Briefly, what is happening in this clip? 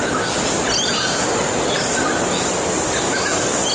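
Outdoor bush ambience: a steady high insect drone.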